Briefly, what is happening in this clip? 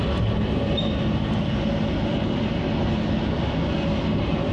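C151 MRT train in motion, heard from inside the passenger car: a steady traction-motor hum over the rumble of wheels on rail.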